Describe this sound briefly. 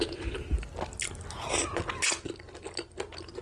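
Close-miked chewing and wet mouth sounds of a person eating boiled cocoyam with pepper dip and dried mackerel by hand, with many small smacks and clicks.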